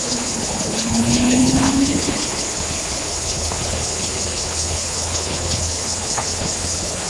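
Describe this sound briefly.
Insects trilling.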